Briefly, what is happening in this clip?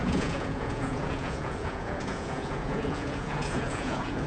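Inside a vintage LAZ 695T on the move: the running and rattling of the vehicle's cabin.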